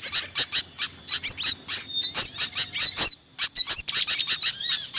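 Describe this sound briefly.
Bird-lure recording for small birds: a loud, dense chorus of many small birds' high chirps, twitters and squeaky calls.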